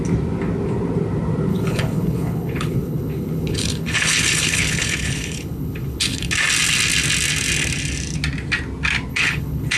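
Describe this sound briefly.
Small die-cast toy police pickup truck being handled: a string of light metal-and-plastic clicks and rattles as its doors and parts are worked.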